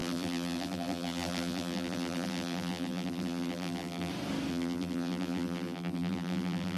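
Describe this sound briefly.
Boat engines running steadily as a low, even drone over rushing water and wake.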